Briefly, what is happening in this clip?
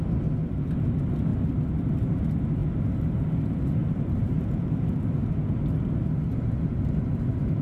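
Steady low rumble inside the cabin of an Airbus A340-300, the even drone of the airliner heard from a passenger seat.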